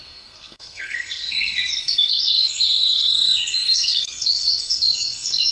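A chorus of many birds chirping, starting about a second in, with short high calls overlapping one another.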